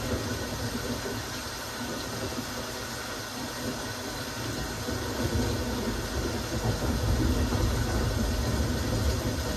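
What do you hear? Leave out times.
Steady rain falling.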